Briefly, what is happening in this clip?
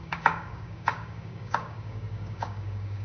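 Chef's knife dicing tomato on a wooden cutting board.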